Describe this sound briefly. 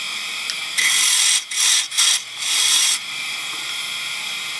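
A lathe tool cutting into wood spinning on a wood lathe at about 1400 rpm.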